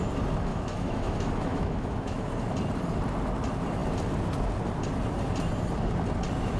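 Road and wind noise inside a moving car: a steady low rumble with scattered light ticks and rattles.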